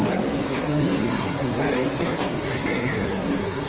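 Crowd noise: many voices talking over one another, with a brief louder burst just after the start.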